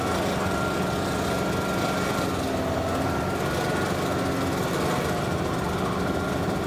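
A 250-horsepower outboard motor running steadily in gear, power-loading a deck boat up onto its trailer.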